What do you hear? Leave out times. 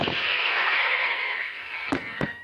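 Daytime fireworks display: aerial shells bursting with coloured smoke, each a sharp bang with a rolling echo.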